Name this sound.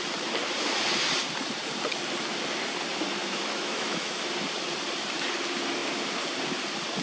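ambient noise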